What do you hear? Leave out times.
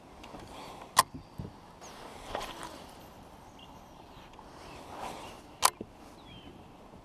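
Fishing rod and baitcasting reel being handled during casting and a retrieve.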